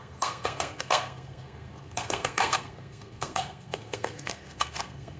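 Small kitchen knife peeling and cutting a pointed gourd held in the hand: clusters of crisp clicks and snaps as the blade bites through the firm skin, coming in four bursts with short pauses between.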